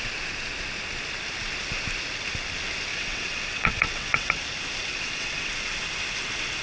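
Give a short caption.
Fast mountain stream rushing over rocks, a steady noise of water.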